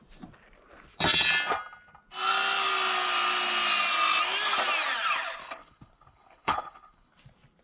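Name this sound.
power tool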